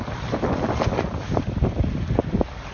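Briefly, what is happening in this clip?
Wind buffeting the microphone over the rush of water along the hulls of a trimaran sailing at about 6 knots.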